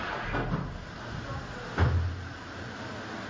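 1856 Harvey & Co. Bull engine, a Cornish-cycle steam pumping engine, working under steam: a steady hiss of steam with a small knock about half a second in and a heavy thud a little past one and a half seconds in.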